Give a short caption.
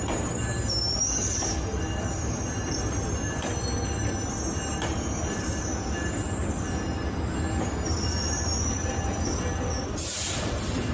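Metrolink bilevel commuter train rolling slowly along the tracks, its steel wheels squealing on the rails in high, wavering tones over a steady low rumble.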